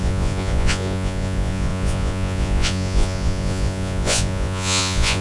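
Panini Select football cards being flipped through by hand: a few faint, scattered clicks as the card edges tap together, and a brief swish of a card sliding across the stack near the end, over a low steady hum.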